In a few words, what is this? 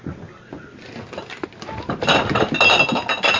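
glass bottle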